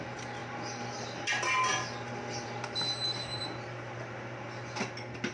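Glass lid and stainless steel stockpot clinking as the soup simmers underneath: a few sharp clinks, the loudest about one and a half seconds in with a short ringing tone, over a steady low hum.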